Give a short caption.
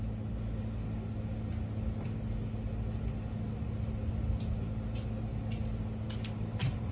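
Steady low mechanical hum, like a running household appliance.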